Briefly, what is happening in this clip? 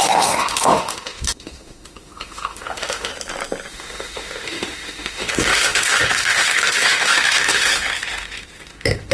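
Glass and ice sounds of a drink being made in a stemmed wine glass.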